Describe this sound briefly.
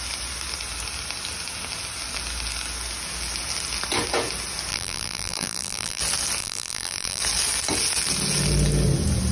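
Chopped onions and spices sizzling in oil in a stainless steel pan, with a steel spoon clinking sharply against the pan several times.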